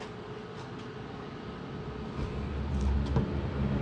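Central Machinery 8-inch portable ventilator, with a flexible duct hose on its outlet, switched on low: about halfway through, a low motor hum starts and grows steadily louder as the fan spins up.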